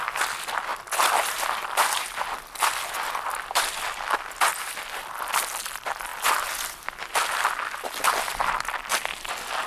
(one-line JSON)
{"title": "Keeler, CA, USA - Walking in Bacterial Pond on Owens Lake", "date": "2022-08-25 11:00:00", "description": "Metabolic Studio Sonic Division Archives:\nWalking on edge of bacterial pond on Owens Dry Lake. Recorded with Zoom H4N recorder", "latitude": "36.45", "longitude": "-117.91", "altitude": "1085", "timezone": "America/Los_Angeles"}